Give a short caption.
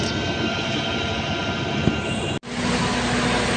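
Steady outdoor background hum.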